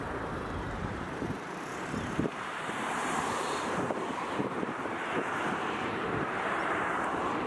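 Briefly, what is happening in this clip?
Street traffic: cars, minibuses and auto-rickshaws passing with steady engine and tyre noise, and occasional horn toots.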